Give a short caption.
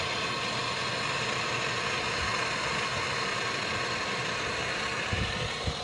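Hand-held gas brazing torch on a screw-on cylinder burning with a steady hiss while heating a copper refrigerant pipe joint.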